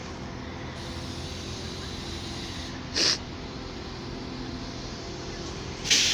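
CAF diesel multiple unit standing with its engine idling, a steady hum. Two short, sharp hisses cut across it, one about three seconds in and a louder one near the end that dies away quickly.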